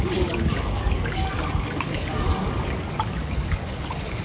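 Water trickling over a steady low rumble, with a few faint clicks.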